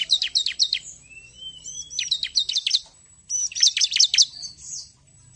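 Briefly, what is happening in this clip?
Bar-winged prinia (ciblek) singing: repeated bursts of rapid, sharp high chirps with short pauses between them. Three longer, busier phrases each carry a brief lower steady note.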